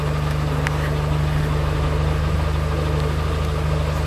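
An engine idling: a steady low hum that does not change.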